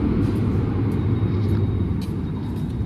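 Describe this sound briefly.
Steady low rumble of vehicle traffic.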